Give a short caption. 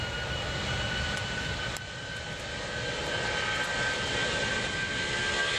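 Boeing 757's twin jet engines spooling up for takeoff.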